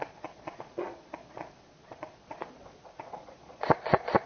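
Footsteps pushing through dry undergrowth, with twigs and leaves crackling underfoot, breaking into a run near the end at about four steps a second.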